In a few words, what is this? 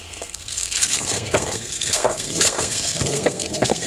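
longboard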